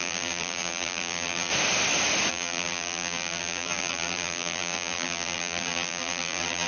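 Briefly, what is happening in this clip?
Small waterfall cascading over rocks.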